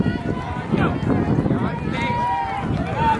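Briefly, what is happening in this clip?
Several spectators shouting and calling out encouragement to runners going past on the track, their voices overlapping.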